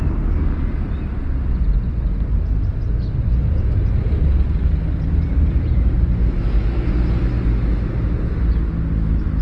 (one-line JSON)
{"title": "Beynost, Place de la Gare, an old man walking slowly to his car", "date": "2009-03-18 15:27:00", "description": "An old man walking slowly, then going away with his car.\nPCM-D50, SP-TFB-2, binaural.", "latitude": "45.83", "longitude": "5.01", "altitude": "182", "timezone": "Europe/Paris"}